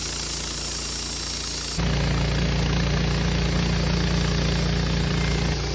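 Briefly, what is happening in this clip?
Wood-Mizer LT15 Start bandsaw mill running steadily while its band blade saws lengthwise through a Douglas fir log.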